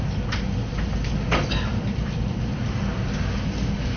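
Room tone of a lecture hall: a steady low hum with a few faint, short clicks in the first half.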